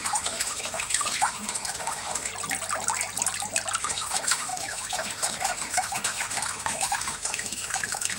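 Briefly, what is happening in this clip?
Running water splashing steadily over a turtle's shell, a constant rushing and splashing without pause.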